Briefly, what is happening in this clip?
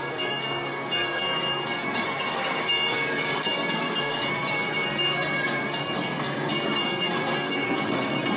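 Metra commuter train of bilevel gallery cars passing, with steel wheels rolling on the rails.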